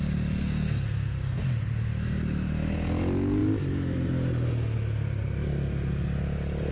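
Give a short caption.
Supermoto motorcycle engine heard from on board, running hard around a track: its pitch climbs and drops again and again as the rider accelerates through the gears and slows for corners, over a steady rush of noise.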